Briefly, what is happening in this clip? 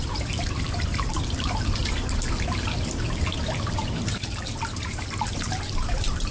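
Shallow stream running over rocks, a steady babble of flowing water full of small gurgles and splashes.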